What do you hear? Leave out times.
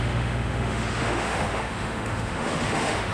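Small waves washing against a rocky shore in several surges, with wind on the microphone. A passing boat's engine drones low and steady underneath.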